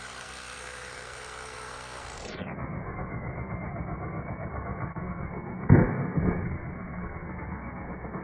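A cordless drill running steadily, driving the pump that pressurizes a plastic-bottle water rocket. About six seconds in comes one sudden loud burst as the rocket releases and launches, followed by a brief rush.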